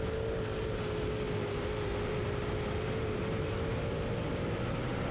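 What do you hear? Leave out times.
305 sprint car's V8 engine at racing speed, heard from an onboard camera: a loud, steady engine note with wind rush.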